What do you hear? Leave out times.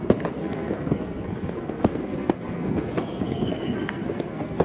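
Fireworks and firecrackers going off all around in a continuous crackling din, with frequent sharp bangs and now and then a short whistle.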